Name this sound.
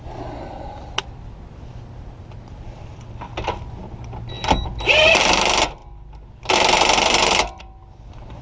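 impact wrench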